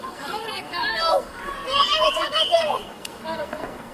Recorded outside of an elementary school playground during recess. Recorder was a Tascam DR-40 using the built-in stereo microphones.